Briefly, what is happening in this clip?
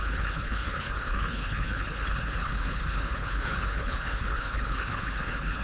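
Wind buffeting a helmet-mounted microphone, mixed with motorcycle engine and tyre noise, while riding at road speed.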